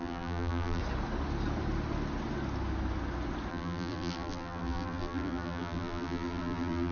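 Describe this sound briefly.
A small cabin cruiser's engine running slowly, a steady low hum that grows a little louder as the boat comes closer.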